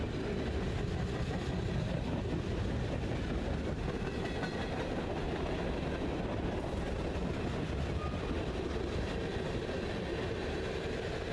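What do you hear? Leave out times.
CSX freight train cars (tank cars, covered hoppers and refrigerated boxcars) rolling past close by at speed: a steady, loud rolling noise of steel wheels on rail.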